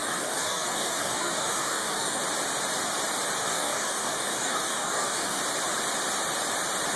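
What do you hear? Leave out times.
Steady, loud rush of South Fork Eagle River Falls, a large cascade of whitewater over rock.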